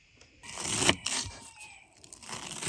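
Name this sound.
rooster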